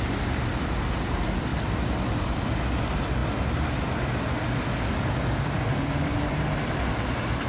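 Road traffic on a wet road: tyres hissing on the wet surface as a car passes, and the engine hum of a double-decker bus approaching and drawing up close.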